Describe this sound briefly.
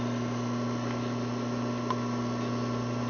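Steady low electrical hum.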